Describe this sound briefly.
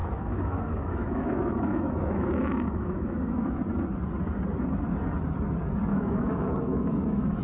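Fighter jet's engine noise as it flies high overhead.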